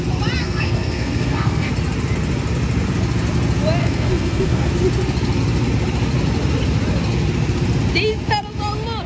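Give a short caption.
Go-kart engine running with a steady low hum, the kart moving around a track.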